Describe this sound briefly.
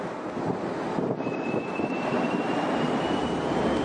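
Strong wind rushing over the microphone aboard a destroyer under way at sea.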